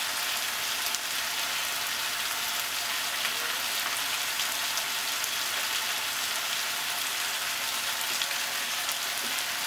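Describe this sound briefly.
Pork, potatoes, onion and carrot frying in a pot with a steady sizzle.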